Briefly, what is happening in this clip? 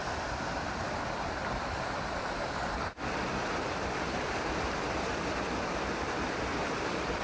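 Steady rushing of water over the rocks of a shallow stream below a small waterfall, growing a little louder.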